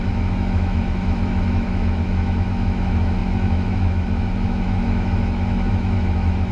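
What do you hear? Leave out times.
Engine and pusher propeller of a Revo weight-shift light-sport trike droning steadily in flight.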